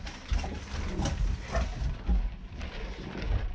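Footsteps and handling noise from an action camera carried while walking: a run of irregular low thuds and knocks.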